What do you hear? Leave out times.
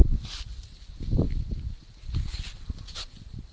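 Wind buffeting the microphone in irregular gusts of low rumble, with a faint steady high-pitched tone behind it.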